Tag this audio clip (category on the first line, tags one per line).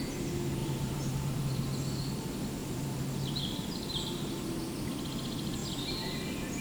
Soundscapes > Nature
nature
natural-soundscape
phenological-recording
modified-soundscape
Dendrophone
soundscape
field-recording
weather-data
alice-holt-forest
artistic-intervention
raspberry-pi
sound-installation
data-to-sound